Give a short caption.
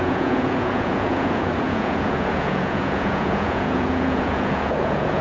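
Steady, even rushing background noise with a faint low hum underneath, unchanging throughout.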